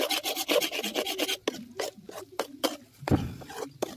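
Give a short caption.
Metal ladle scraping and stirring thick, steaming goat's blood poriyal in a large metal pan, in uneven repeated strokes.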